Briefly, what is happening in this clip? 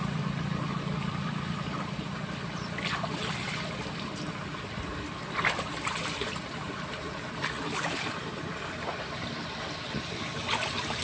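Water trickling in a shallow irrigation channel.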